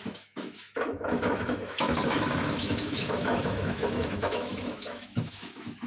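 Kitchen tap running water into a sink; it starts about half a second in and stops shortly before the end.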